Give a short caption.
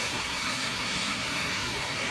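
An engine runs steadily with a constant hum.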